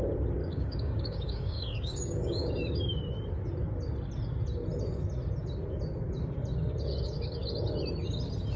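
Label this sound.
bird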